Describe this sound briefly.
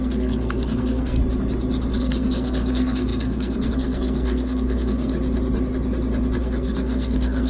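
A coin scratching the coating off a scratch-off lottery ticket: faint, rapid scraping strokes, over a low steady hum.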